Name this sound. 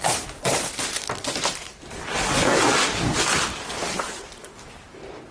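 cardboard packaging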